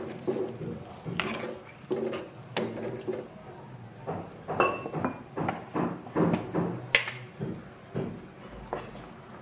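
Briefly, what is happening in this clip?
Metal ladle stirring chunks of potato and carrot in a nonstick pan of broth, knocking and scraping against the pan in irregular strokes.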